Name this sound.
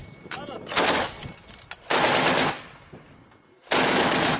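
machine gun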